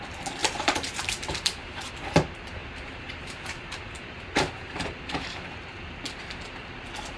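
Sealed trading card packs being pulled from a cardboard display box and handled, giving light rustles of the wrappers and small taps and clicks, scattered through the stretch.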